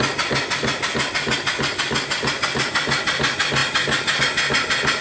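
Antique horizontal steam mill engine, from about 1890 and held at speed by a flyball governor, running steadily on steam. It makes an even, rapid rhythmic beat over a constant hiss of steam.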